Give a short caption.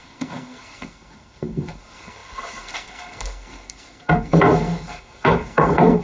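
Oak desk-top panels handled and laid onto a wooden desk frame.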